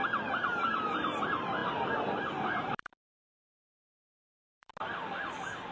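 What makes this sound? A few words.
siren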